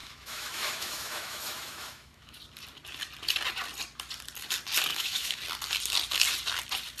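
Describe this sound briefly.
Fresh collard green leaves being handled and torn by hand, in irregular bursts of rustling, crinkling and crisp tearing.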